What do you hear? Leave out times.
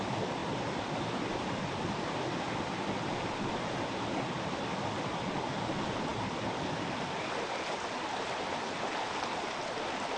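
Shallow rocky stream running over stones and small rapids: a steady rushing of water.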